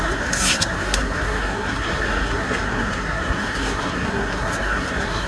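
Steady low rumble and hiss of a car's cabin with the vehicle running, with a few faint mouth clicks from chewing.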